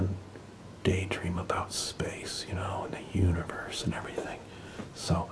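A man whispering in short phrases with brief pauses between them, his words too soft to make out, with hissing 's' sounds standing out.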